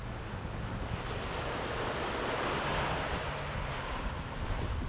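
Small waves washing onto a sandy beach, one swelling louder about two to three seconds in, with wind rumbling on the microphone.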